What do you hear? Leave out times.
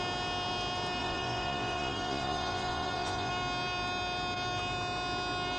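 Steady cockpit drone from an airliner flight simulator's sound system: continuous simulated engine and airflow noise with several steady high tones over it.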